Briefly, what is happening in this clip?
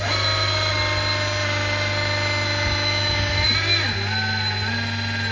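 Electric hydraulic pump of an RC teleloader running with a steady high whine while the boom is raised.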